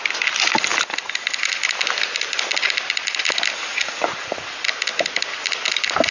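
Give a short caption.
Footsteps on a path of loose flat stone slabs strewn with dry leaves: irregular crunching and clicking.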